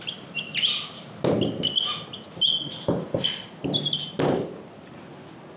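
Dry-erase marker squeaking and tapping on a whiteboard as words and a formula are written: a string of short high squeaks with a few sharp taps, stopping about a second before the end.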